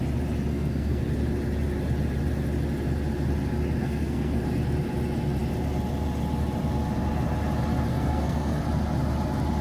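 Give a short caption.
Tractor diesel engine running steadily under load while it drives a tractor-drawn wheat straw reaper that cuts and chops stubble into straw. The engine and machinery make one steady, unchanging drone.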